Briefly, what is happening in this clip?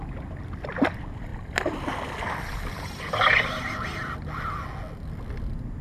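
Wind buffeting the microphone and water sloshing against a fishing kayak's hull as a hooked hammerhead shark fights beside it.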